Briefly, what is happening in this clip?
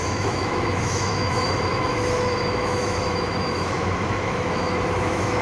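MTR M-Train running through a tunnel, heard from inside the passenger car: a continuous rumble of wheels on rail with a steady whine.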